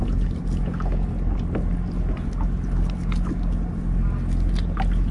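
A small boat's engine running steadily at idle, with scattered light clicks and knocks as the gill net and tangled fish are handled.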